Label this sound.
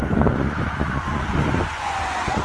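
siren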